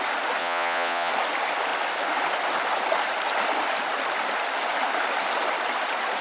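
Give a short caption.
Rushing, churning water.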